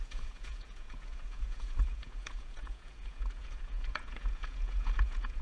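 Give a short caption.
Mountain bike descending a rough rocky trail: a steady wind rumble on the helmet-mounted camera's microphone, with frequent knocks and clatters of the bike jolting over rocks.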